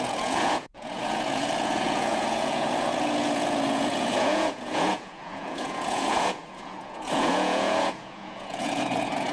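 Monster truck engine revving hard, its pitch rising and falling again and again, with a few short dips in level.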